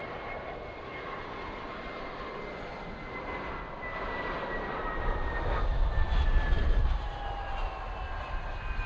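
Jet airliner passing with its engines running: a roar with a whine that falls slowly in pitch as it goes by. A deep rumble swells to its loudest about six seconds in, then eases.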